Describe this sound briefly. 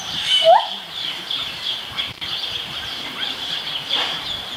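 Gibbon hooting: a run of about nine short rising whoops that climb in pitch, grow louder and come faster.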